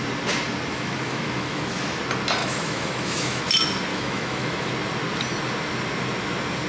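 A metal spoon clinking and scraping against a ceramic bowl as thick sauce is stirred: a few light clinks, the loudest about three and a half seconds in, over a steady background hum.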